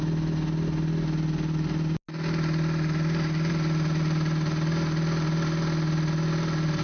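Yamaha Fazer 600 inline-four engine idling steadily at operating temperature, with a momentary dropout almost two and a half seconds in.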